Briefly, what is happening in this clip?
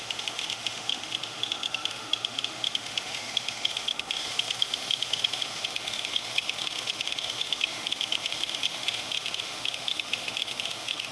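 GM 3400 3.4-litre V6 engine running at a steady idle, with a fast, even ticking rattle from a bad, broken power steering pump pulley.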